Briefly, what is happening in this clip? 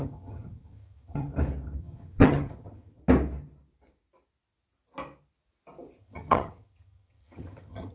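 Hammer blows on wood, in several irregular groups.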